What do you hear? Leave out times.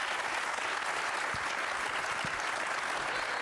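Studio audience applauding.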